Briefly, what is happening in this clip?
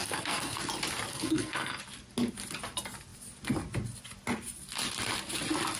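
Hands squeezing and crumbling a soft, powdery block into loose powder.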